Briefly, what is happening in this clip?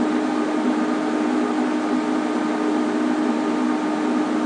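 Steady hum and hiss of DC TIG welding on thin stainless steel: an Everlast inverter welder running while its arc burns at low current, around 30 amps.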